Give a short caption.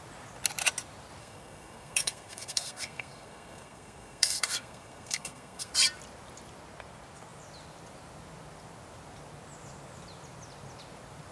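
Camp cookware being handled: a string of separate clinks and knocks of pots, lid and utensils, some with a short ring.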